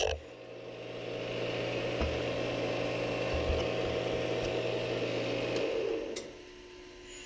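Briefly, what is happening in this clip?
Small wood lathe running with a pen blank on its mandrel. First comes a rough scraping noise of a tool on the spinning blank.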